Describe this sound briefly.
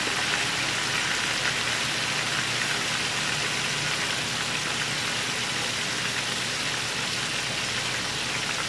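Unbreaded marinated chicken pieces frying in hot oil in a pan: a steady sizzle with a few scattered pops from the wet marinade spitting in the oil.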